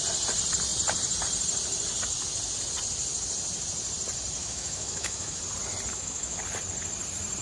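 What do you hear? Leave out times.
Steady, high-pitched chorus of crickets and other insects, trilling with a fast, even pulse, with a few faint clicks of footsteps on the rocky path.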